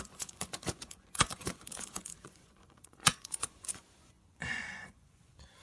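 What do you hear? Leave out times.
Small clicks and taps of fingers working on a computer motherboard, prying the old CR2032 CMOS coin-cell battery out of its holder.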